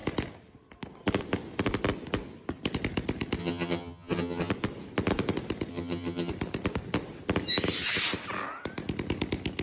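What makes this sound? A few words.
fireworks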